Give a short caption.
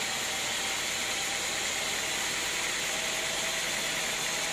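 Band sawmill running steadily while its vertical blade cuts through a teak beam: a continuous whirr of motor and blade.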